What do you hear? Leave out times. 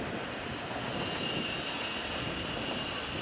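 JR East 251 series electric multiple unit running over curved track and points as it pulls away, with a low rumble and a steady high wheel squeal from the curve.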